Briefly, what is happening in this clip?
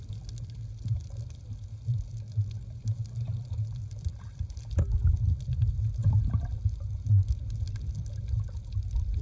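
Muffled underwater water noise recorded below the surface: a steady low rumble of moving water.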